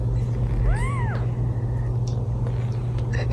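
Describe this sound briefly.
16-day-old British Shorthair kittens mewing.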